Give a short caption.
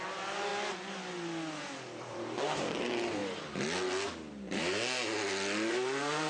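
Lancia Stratos HF Group 4 rally cars' mid-mounted Ferrari Dino V6 engines revving hard, the pitch repeatedly climbing and dropping back through quick throttle blips and gear changes.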